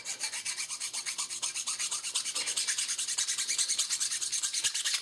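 A large hand file rasping on a cut-down airsoft gun part in quick, even strokes, several a second. The filing stops about four and a half seconds in.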